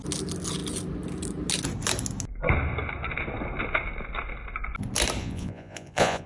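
Shattered iPhone back glass being scraped and chipped off with a metal blade tool: gritty crunching and scraping, with a sharp crack about 2.5 seconds in and several more cracks near the end.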